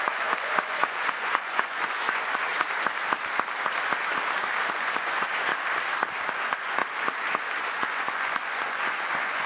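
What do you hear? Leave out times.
Large audience applauding steadily, a dense patter of many hands clapping.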